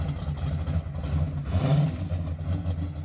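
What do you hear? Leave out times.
First-generation Chevrolet Camaro drag car's V8 engine idling steadily as the car rolls toward the line.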